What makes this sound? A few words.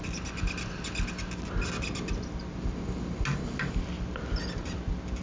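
soldering iron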